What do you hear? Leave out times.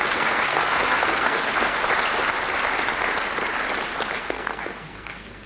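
Audience applauding.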